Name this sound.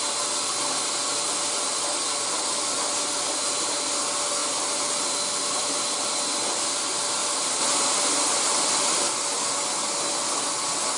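hair dryer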